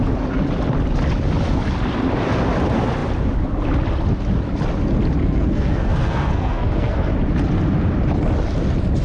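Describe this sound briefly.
Wind buffeting the microphone over choppy water and surf, with water splashing against a fishing kayak and its paddle as it is paddled out through the waves after a bumpy launch.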